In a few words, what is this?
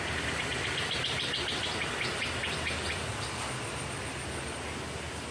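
bird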